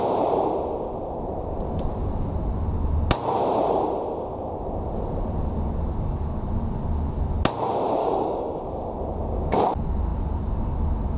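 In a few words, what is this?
gunshot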